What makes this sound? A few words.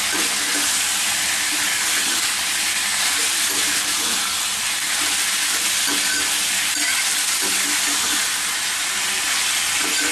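frying food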